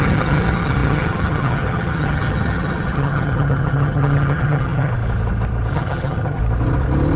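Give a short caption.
Arctic Cat snowmobile engine running under load from on board the machine, its pitch rising and falling again and again as the throttle is worked along a rough trail.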